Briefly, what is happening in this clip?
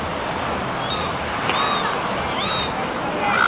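Silver gulls calling: a few faint short calls.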